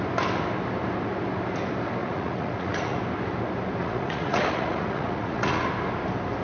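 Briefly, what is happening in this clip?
Badminton rackets striking a shuttlecock back and forth in a rally.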